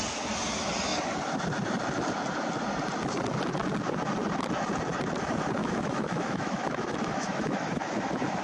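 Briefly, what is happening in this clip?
Steady rush of wind and road noise through an open window of a car moving at road speed.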